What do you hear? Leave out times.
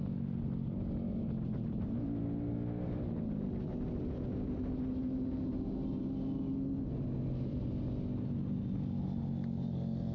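Yamaha sport motorcycle's engine heard from the rider's seat while cruising.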